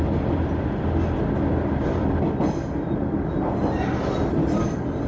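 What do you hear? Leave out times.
A Tadami Line diesel railcar running, heard from on board: a steady engine drone with wheel-on-rail rumble and scattered light clicks from the track.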